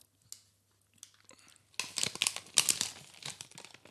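Crisp fried chicken crunching as it is bitten into and chewed close to the microphone: a burst of crackling crunches about two seconds in, trailing off into a few softer chews.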